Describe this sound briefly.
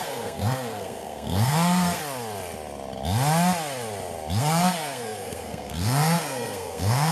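Zenoah-clone two-stroke chainsaw running.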